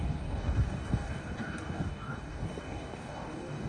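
A large fire's steady low rumble, with scattered crackles and pops, and a faint falling whistle in the first half.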